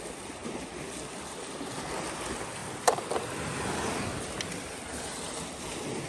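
Sea waves washing against rocks, with wind on the microphone. About halfway through, one sharp knock as a hollow plastic toy tow truck is set down on the rock, and a fainter click follows a little later.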